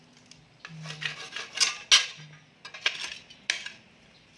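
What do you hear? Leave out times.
Steel ruler, square and tape measure clinking and sliding on glazed ceramic floor tiles, with pencil strokes scraping along the ruler as a tile is marked for cutting. The sound comes as irregular clicks and short scrapes, with quiet gaps between them.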